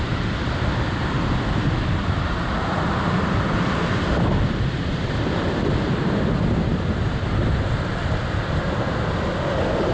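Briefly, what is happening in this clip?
Wind buffeting the microphone: a steady low rumbling rush.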